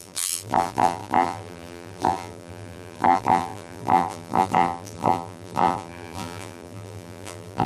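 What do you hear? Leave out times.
Kitchen knife chopping food, likely a pickle, on a cutting board.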